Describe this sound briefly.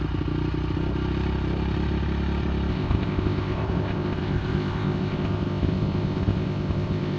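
Honda dirt bike engine idling steadily.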